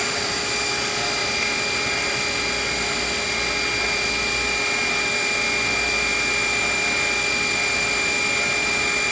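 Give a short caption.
Haas VF-9 vertical machining center running: a steady mechanical whine made of several steady tones over a hiss.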